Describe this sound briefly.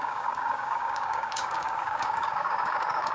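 Legomanbiffo DCC sound decoder in a Bachmann Class 40 model locomotive, playing through a pair of 27mm speakers: a recorded English Electric diesel engine running.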